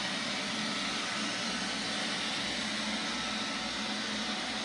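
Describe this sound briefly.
Neato XV-21 robot vacuum running across a hardwood floor with a steady whirring noise.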